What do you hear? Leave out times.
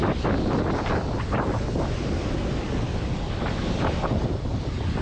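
Ocean surf washing up onto a sandy beach, a continuous wash of breaking waves, with wind buffeting the microphone and a rumble that rises and falls unevenly.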